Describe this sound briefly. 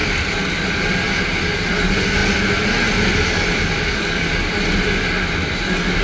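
Snowmobile engine running as it rides along, with wind noise on the mic.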